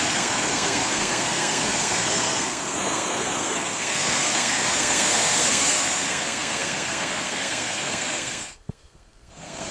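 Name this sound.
ocean surf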